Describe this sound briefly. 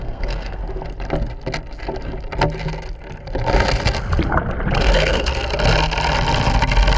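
Scuba regulator breathing underwater.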